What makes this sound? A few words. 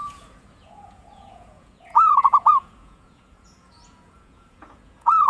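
zebra dove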